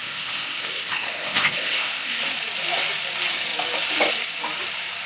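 Sliced onions, ginger and garlic sizzling steadily in hot oil in a nonstick kadhai, stirred with a wooden spatula that knocks and scrapes against the pan a few times.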